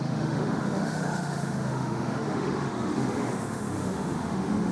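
Brisca F1 stock cars' V8 engines running at low revs as the cars roll slowly off the track, a steady loud drone whose pitch sags slightly now and then.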